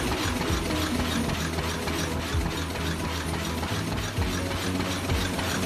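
High-speed paper cup forming machine running at full production, a fast, even clatter of clicks from its rotating forming stations and cams over a low steady hum.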